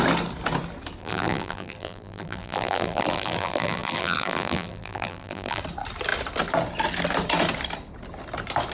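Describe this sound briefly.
Hard plastic toy dinosaurs clicking and clattering against each other and a stone tabletop as they are handled, in irregular runs of quick clicks and knocks.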